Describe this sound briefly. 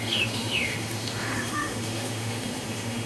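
Egg-dipped bread slices shallow-frying in hot oil in a pan: a steady sizzle with small pops.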